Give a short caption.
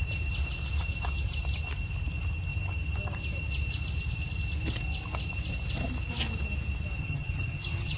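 Dusk insect chorus: a steady high-pitched ringing drone.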